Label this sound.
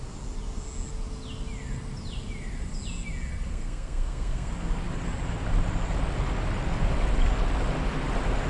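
creek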